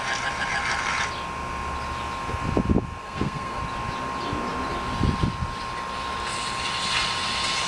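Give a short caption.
Sound of a clip playing on a phone: a motorbike running through mud, heard as a continuous rumbling noise with a few heavy thumps, under a steady high tone.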